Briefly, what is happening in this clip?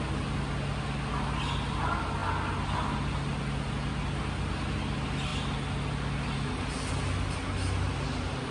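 Mercedes-Benz refuse truck's diesel engine idling steadily.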